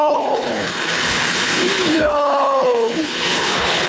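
Countertop blenders running, churning a thick mix of ice cream and cherries, with a steady whir throughout and a whine that slides down in pitch twice.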